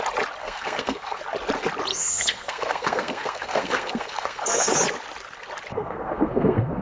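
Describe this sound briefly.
Giant otters splashing and paddling in shallow river water, with three short high-pitched squeaks.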